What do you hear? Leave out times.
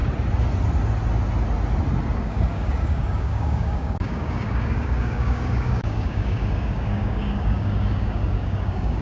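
City road traffic: cars passing on a busy multi-lane road with a steady low rumble of engines and tyres.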